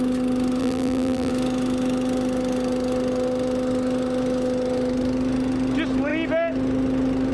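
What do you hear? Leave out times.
Billy Goat KV601SP walk-behind leaf vacuum's small petrol engine running steadily as the machine is pushed over dry grass debris.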